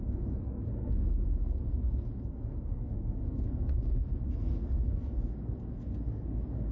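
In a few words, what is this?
car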